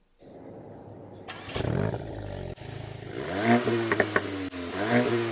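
Mk8 Volkswagen Golf GTI's 2.0-litre turbocharged four-cylinder engine and exhaust, revving up as the car accelerates, its pitch climbing twice in the second half.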